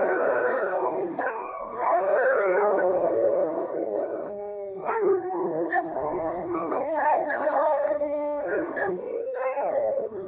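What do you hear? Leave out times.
A pack of wolves howling in chorus: several long howls at different pitches overlap, rising and falling.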